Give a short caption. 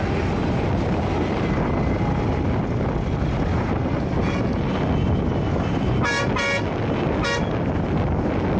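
Steady road traffic noise of trucks driving past, with vehicle horns tooting.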